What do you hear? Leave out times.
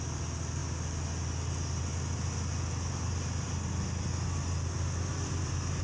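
Steady low engine drone and road noise from a motorcycle riding close behind a Scania 380-engined double-decker bus climbing a hill, the bus engine rumbling loudly.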